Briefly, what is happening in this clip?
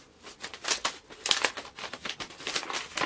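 Brown kraft paper wrapping crinkling and tearing as it is pulled open by hand around a book, a quick irregular run of sharp rustles and crackles.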